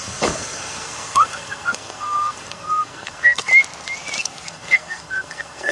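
A person whistling a string of short, pure notes, stepping up in pitch about halfway through, with footsteps on gravel and dry leaves as sharp clicks.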